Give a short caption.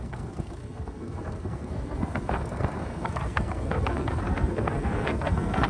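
Wind buffeting the microphone on a moving motorcycle, with the engine and road noise running underneath.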